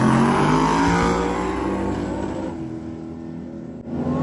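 Drag-racing pickup truck engines at full throttle launching down the strip, the sound fading as they pull away. About four seconds in it breaks off abruptly and a loud engine comes back.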